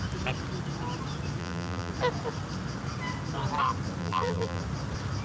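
Domestic geese on a pond giving a few short, scattered honks, one every second or so.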